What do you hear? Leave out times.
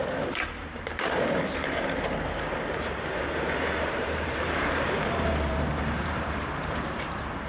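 Skateboard on concrete.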